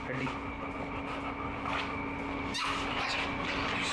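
A dog gives a brief whimper near the start, then a louder scuffling, rustling noise comes about three seconds in, over a steady low hum.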